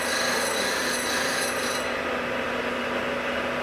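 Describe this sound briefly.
Hob sharpening grinder running with a steady hum while its dish grinding wheel works the flutes of a gear hob cutter.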